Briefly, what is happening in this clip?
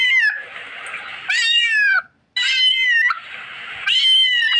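Kittens mewing.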